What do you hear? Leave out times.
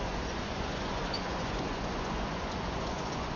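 Steady road traffic noise at a busy city junction: a continuous low rumble of vehicles, with no single event standing out.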